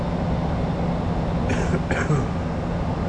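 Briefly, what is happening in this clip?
Steady flight-deck noise of a Boeing 737-800 in flight.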